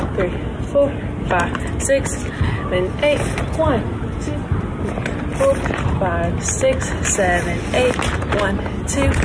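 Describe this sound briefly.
Color guard flag being worked through a routine: the silk swishing and flapping, with frequent sharp knocks and clicks as the metal pole is handled and caught. A voice is heard faintly in between.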